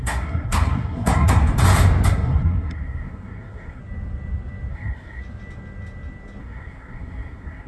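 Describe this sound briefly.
Derailed, tilted covered hopper car being dragged along the track by a moving freight train.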